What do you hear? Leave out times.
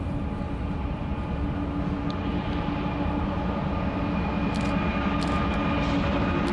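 Freight train with diesel locomotives passing.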